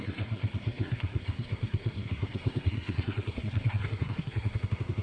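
SYM Mitsukoshi SIP 125 scooter's single-cylinder engine idling with a steady, rapid low pulse.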